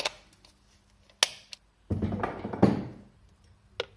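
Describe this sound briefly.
Hardware being handled by hand.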